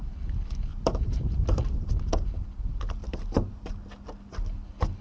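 A small jack flopping on a boat's fibreglass deck: irregular slaps and knocks, about eight in all, over a steady low rumble of wind on the microphone.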